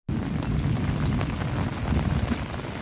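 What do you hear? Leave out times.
Heavy rain falling steadily.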